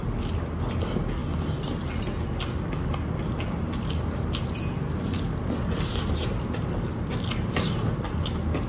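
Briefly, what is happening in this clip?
Close-up eating sounds of crispy spinach-coated chicken drumsticks: wet chewing, biting and lip smacks, heard as many scattered short clicks over a steady low background noise.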